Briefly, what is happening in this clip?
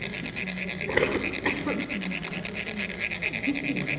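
Chak-purs rasping: a metal rod rubbed along the ridged shafts of the metal sand funnels, making them vibrate so that coloured sand trickles out onto a sand mandala. A few short separate strokes come first.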